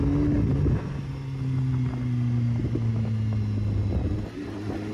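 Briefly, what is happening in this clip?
Sport motorcycle engine heard from the rider's seat, its pitch rising and falling as the rider works the throttle.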